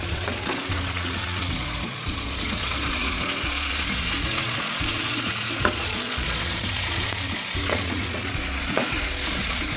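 Beef shank (ossobuco) searing in hot oil in an aluminium pot: a loud, steady sizzle with spattering. A few light clicks come as a fork turns the pieces against the pot.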